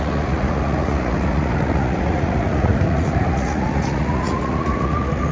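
Emergency vehicle siren wailing, its pitch slowly falling, rising and falling again over several seconds, over steady street noise.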